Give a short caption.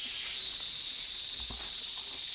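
Tropical rainforest insect chorus: a steady high-pitched drone.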